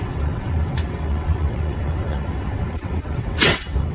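A single shot from an HPA-powered Umarex HDR68 .68-calibre less-lethal marker with a 17-inch barrel, fired with a 10-gram round. The shot is a sharp pneumatic pop near the end, after a faint click about a second in.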